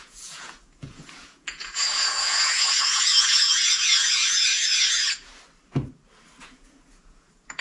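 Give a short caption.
A flat abrasive stone rubbed back and forth along the metal top edge of a milling-machine vise, stoning down high spots and a laid-over edge. It makes a harsh, high scraping.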